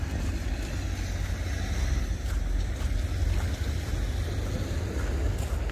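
A boat's engine running as a steady low rumble, with a rushing hiss that swells and fades over the middle few seconds. Faint footsteps on the quay are heard near the start and end.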